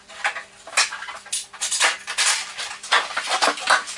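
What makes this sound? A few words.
jigsaw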